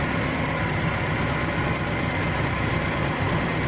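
1975 VW Kombi bus's air-cooled flat-four engine idling steadily.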